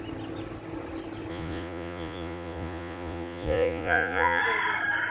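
A rooster crows once, about three and a half seconds in, a loud pitched call lasting about two seconds. Before it, faint short high peeps over a steady low hum.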